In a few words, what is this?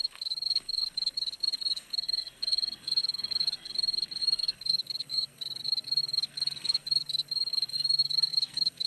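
cricket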